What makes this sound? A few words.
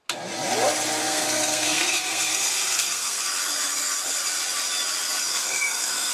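bandsaw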